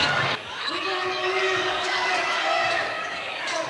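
Basketball game sound from the arena floor: a basketball bouncing on the hardwood court over a low murmur of crowd voices. The sound drops off sharply about half a second in, and a held voice-like tone carries through the middle.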